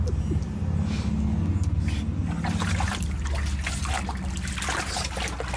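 Pug growling low and continuously at a toy shark in the water, a sign of play aggression; the growl stops near the end. Water sloshes and splashes as the dog wades and pushes its face into the pool.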